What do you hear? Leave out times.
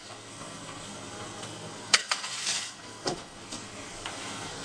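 Clattering and knocks of a round metal baking pan holding tuna cans of cake batter as it is put into an oven.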